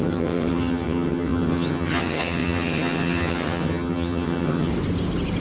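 A motor hums steadily, with short rising bird chirps above it. A whirring noise comes in about two seconds in and lasts about a second and a half.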